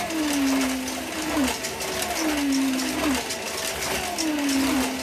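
1:32 scale slot car's small electric motor whining as the car laps the oval, its pitch falling, holding, then rising again about every two seconds, with light clicking over the top.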